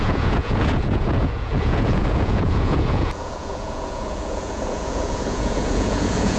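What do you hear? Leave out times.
Express passenger train running on the rails.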